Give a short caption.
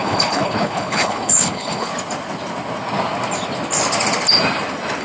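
Hummingbirds at feeders giving scattered, faint, high squeaky chips and chatters, a few of them quick falling notes.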